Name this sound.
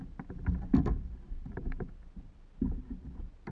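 kayak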